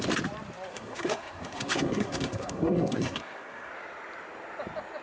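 A boiling geothermal mud pot bubbling, with irregular pops and low gurgling bursts, and faint voices over it. About three seconds in it gives way to a quieter, steady hiss.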